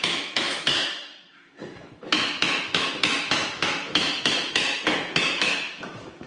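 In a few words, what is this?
hammering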